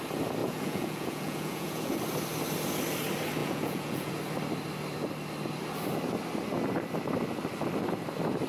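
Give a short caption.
Honda ADV 160 scooter's single-cylinder engine pulling away and accelerating through traffic.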